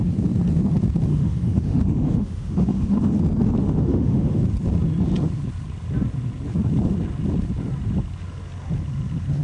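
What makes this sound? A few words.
horse hooves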